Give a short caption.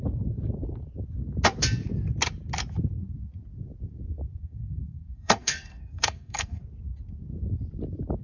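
Gamo Arrow .22 calibre PCP air rifle with a fully shrouded barrel firing a string of shots, each a sharp crack, along with clicks from working the rear cocking lever, about a dozen sharp sounds in all and several in close pairs. A steady low rumble lies under them.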